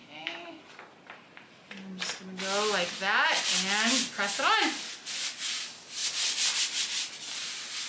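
Hands rubbing and smoothing a sheet of sticky embroidery stabilizer onto the inside of a heavy canvas jacket: a run of scratchy rubbing strokes, denser from about two and a half seconds in. A brief wordless voice sound rises and falls around the middle.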